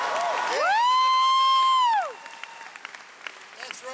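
A long, high-pitched vocal whoop that rises, holds for about a second and falls, loud through the hall; after about two seconds it gives way to scattered applause and claps from the audience.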